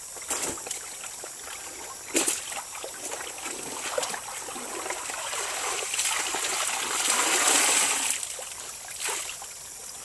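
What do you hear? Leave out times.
A shallow stream trickles steadily over stones.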